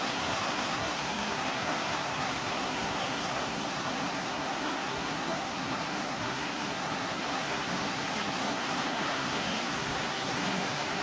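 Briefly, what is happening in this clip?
Breaking ocean surf from a hurricane swell: a steady, continuous wash of whitewater with no single wave standing out.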